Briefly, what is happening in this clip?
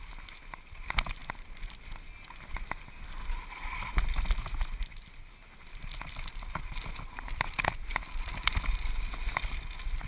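Mountain bike riding down a rough dirt trail: wind buffets the microphone with a rumble that swells and dips, over the hiss of tyres on dirt and a constant clatter of clicks and rattles from the bike over bumps.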